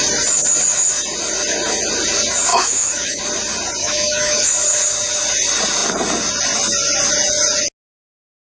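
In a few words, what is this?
hiss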